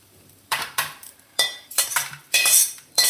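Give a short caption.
Steel spoon scraping and clinking against a steel kadai and plate as roasted coriander, cumin and sesame seeds are emptied out to cool.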